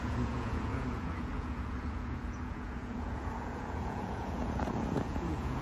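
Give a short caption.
City street traffic.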